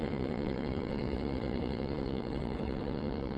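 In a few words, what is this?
RC car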